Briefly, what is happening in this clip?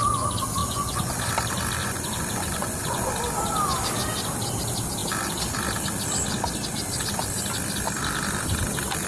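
Natural ambience of insects: a steady high-pitched buzz with rapid ticking trills, with a few short bird calls and occasional sharp clicks.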